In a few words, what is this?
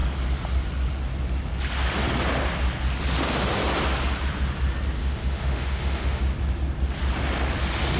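waves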